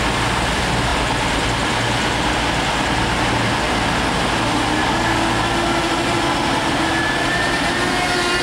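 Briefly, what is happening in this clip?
Virgin Voyager diesel train at the platform.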